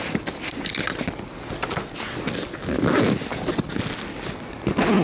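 Hiking backpack being handled: quick clicks and rasps from its buckles and straps as gear is fastened on, then heavier rustling of the nylon pack near the end as it is shifted.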